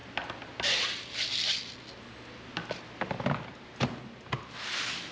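Dry fish-feed pellets being scooped from a plastic bin and poured, making a rushing hiss twice, about half a second in and near the end. In between, a run of sharp plastic knocks and clicks as the bin and its lid are handled.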